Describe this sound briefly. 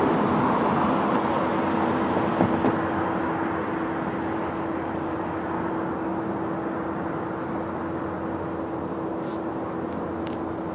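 Diesel locomotives of an approaching CSX freight train running in the distance: a steady low engine drone over a rumble.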